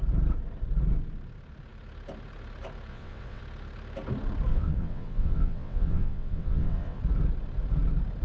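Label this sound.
truck engine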